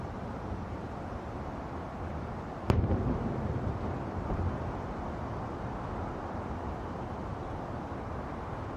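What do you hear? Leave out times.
Aerial firework shells bursting, heard from about 2.5 km away.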